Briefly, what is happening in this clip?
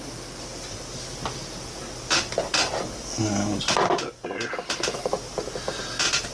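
Metal spoon and wire potato masher clinking, knocking and scraping against a small plastic tub while mashing overripe banana, in irregular runs of clicks and knocks.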